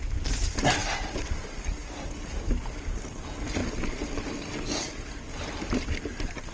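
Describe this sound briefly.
Mountain bike ridden over rocky, technical dirt singletrack: tyres rolling over dirt and rocks under a steady low rumble, with the bike knocking and clattering over bumps several times.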